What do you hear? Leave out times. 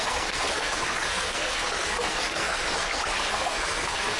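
Food frying in oil in a pan: a steady, dense sizzling crackle that does not let up.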